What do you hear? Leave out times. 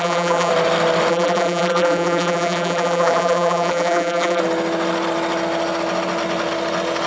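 Bridgeport vertical mill cutting braze and cast iron in the worn slot of an arbor press counterweight: a steady machining chatter with a constant tone from the spindle.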